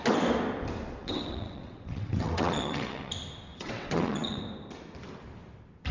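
Squash rally: the ball smacks off racquets and the court walls about once a second, each hit echoing in the enclosed court. Short high squeaks of court shoes on the wooden floor fall between the hits.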